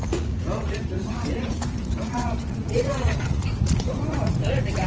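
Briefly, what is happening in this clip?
Small dogs' claws clicking and tapping on stone paving slabs and tiled steps as they walk on leashes: quick, irregular ticks.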